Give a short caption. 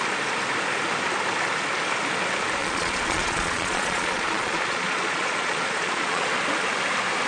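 Steady rushing of flowing water.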